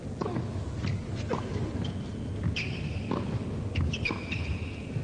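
Tennis rally: a serve, then sharp racket strikes and ball bounces about once a second, with sneakers squeaking on the court as the players move, two squeaks held a little over half a second.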